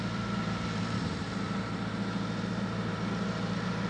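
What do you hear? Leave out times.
Schiltrac transporter's engine running steadily as the machine drives slowly across a steep slope, with a few light knocks.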